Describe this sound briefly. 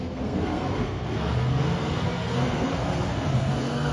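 A pickup truck and a Camaro at full throttle down a drag strip, their engines pulling away and fading, the pitch climbing again and again as they go up through the gears.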